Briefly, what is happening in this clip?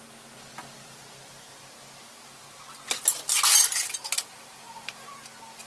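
Dishes and cutlery clinking as a ceramic plate, a bowl and metal utensils are handled.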